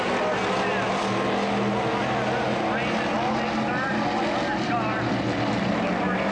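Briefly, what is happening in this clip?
Vintage dirt-track race cars running laps on the oval, their engines rising and falling in pitch through the turns.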